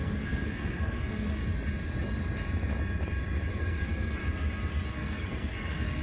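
Freight cars of a mixed freight train rolling past a grade crossing: a steady, loud low rumble of steel wheels on the rails, with thin steady high ringing tones running over it.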